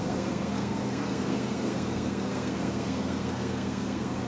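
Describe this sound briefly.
Riding lawn mower's engine running steadily while mowing grass, heard up close from the driver's seat, with a few short sharp clicks.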